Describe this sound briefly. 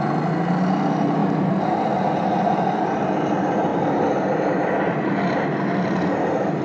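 1:6 scale radio-controlled T-34 model tank driving over dirt: a steady running of its drive and tracks.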